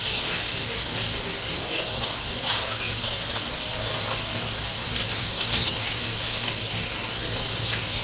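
Sliced meat sizzling in a frying pan: a steady hiss with a few sharp pops and taps, as green beans and carrot strips are added. A low steady hum runs underneath.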